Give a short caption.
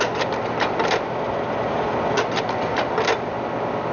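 Slide projector running, its fan giving a steady hum.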